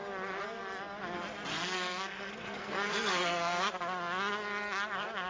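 Dirt bike engine revving up and down several times, its pitch rising and falling.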